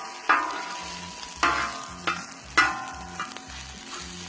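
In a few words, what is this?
spatula on griddle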